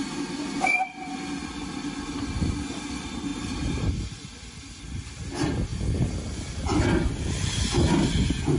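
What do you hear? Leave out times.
Two steam tank locomotives moving off together at the head of a train.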